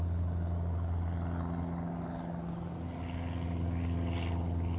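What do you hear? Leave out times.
An engine running steadily, a low hum whose pitch drifts slightly up and down, with a few faint clicks over it.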